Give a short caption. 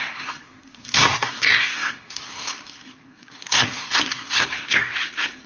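Bursts of food-prep rustling and crackling: cabbage leaves snapped and torn off the head, and plastic cling wrap crinkling as it is handled.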